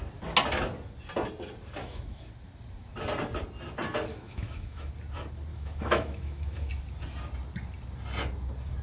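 Scattered scrapes, clicks and knocks of sheet-metal parts being handled and worked loose as the grille's center support is taken off the front end of a 1976 Chevy C10 pickup. A low steady hum comes in about halfway.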